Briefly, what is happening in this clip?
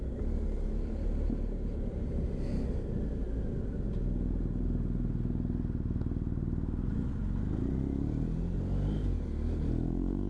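BMW R 1250 GS Adventure boxer-twin engine running through an aftermarket Remus Hawk exhaust while riding along.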